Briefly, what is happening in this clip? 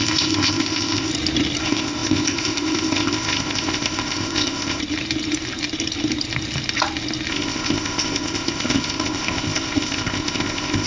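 Thin stream of water running from a bathroom faucet into the sink, with a cat lapping at the stream: runs of quick, soft wet clicks over a faint trickle and a steady low hum.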